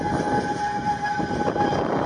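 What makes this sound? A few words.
freight train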